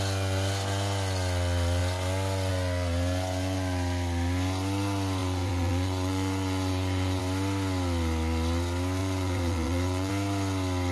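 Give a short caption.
Petrol chainsaw running hard as it cuts lengthwise along a squared log, its engine note wavering up and down as the bar bites and eases in the wood, with a few brief dips.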